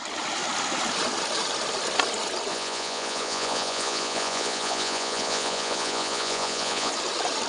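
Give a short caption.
Stream water rushing steadily over rocks.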